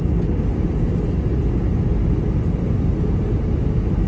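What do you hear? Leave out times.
Steady in-flight cabin noise of an Airbus A320: a deep, even rumble of jet engines and rushing air, heard from a seat inside the cabin.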